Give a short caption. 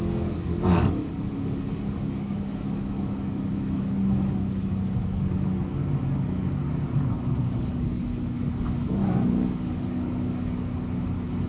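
Dodge Challenger R/T's 5.7-litre Hemi V8 heard from inside the cabin at highway speed, its drone changing pitch in steps several times as engine speed rises and falls, over steady road noise.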